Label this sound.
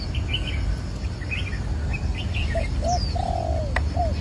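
birds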